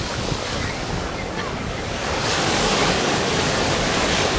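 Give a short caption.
Small surf breaking and washing up over the sand at the water's edge.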